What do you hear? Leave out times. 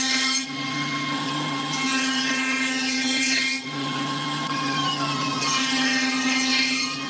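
Spindle moulder (wood shaper) running with a steady hum.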